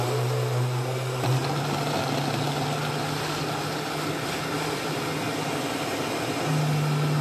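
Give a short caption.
Countertop blender running on a fruit smoothie.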